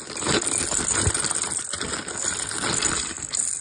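Plastic packaging crinkling and crackling in irregular bursts as a baby's bead toy is unwrapped and pulled out.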